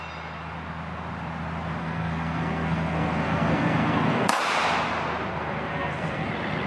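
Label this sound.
pistol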